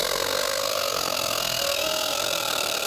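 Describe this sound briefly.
Laser engraver marking the metal of an AR-15 lower receiver: a loud, steady hiss with tones that sweep up and down as the beam scans.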